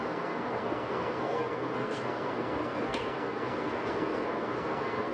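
Sidney 18-inch engine lathe with a herringbone-geared headstock running steadily, its carriage power feed engaged. Two sharp clicks come about two and three seconds in as the feed is shifted to reverse the carriage.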